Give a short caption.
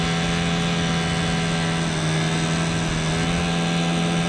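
Polaris Sportsman 90's 90cc two-stroke engine pulling the quad along, running on its freshly cleaned and reinstalled original Mikuni carburetor.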